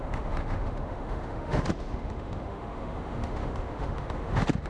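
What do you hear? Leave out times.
A bicycle rolling over pavement: a steady rumble from the wheels, broken by frequent sharp knocks and rattles as it goes over bumps.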